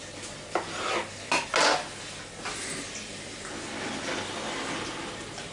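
A knife put down with a few sharp knocks and clatters around the first two seconds, followed by quieter rubbing and scraping as the two halves of a freshly cut marble loaf cake are slid apart on a wooden cutting board.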